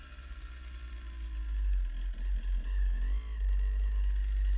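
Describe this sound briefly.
Suzuki RM125 two-stroke single-cylinder dirt bike engine heard from the rider's helmet: the revs fall away as the throttle is closed, the engine runs low through a slow turn under a heavy low rumble of wind on the microphone.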